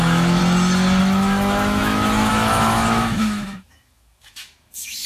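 Car engine, the four-cylinder of a Nissan Sentra, held at high revs around 5,000 rpm, its pitch creeping slightly higher before it cuts off a little before three and a half seconds in. Near the end come a few faint metallic clinks of sockets being rummaged in a toolbox drawer.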